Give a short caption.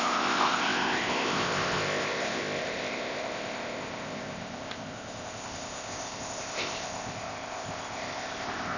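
Highway traffic of heavy trucks and cars passing by, tyre and engine noise swelling and fading several times as each vehicle goes past.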